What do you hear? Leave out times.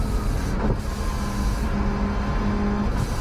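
Onboard engine sound of a Rotrex-supercharged Lotus Exige being driven hard on track.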